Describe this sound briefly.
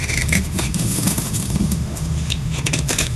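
Utility-knife blade scraping along a bar of soap, shaving it into crumbly flakes.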